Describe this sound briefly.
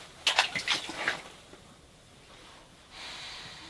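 Light clicks and rustling from a small spinning reel and fishing line being handled.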